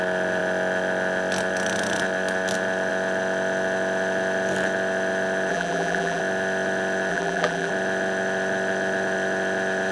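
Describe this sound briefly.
A CD-drive spindle motor run from a 9 V battery spins a disc at high speed with a steady whine and hum.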